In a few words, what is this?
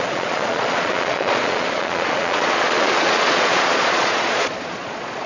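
ocean waves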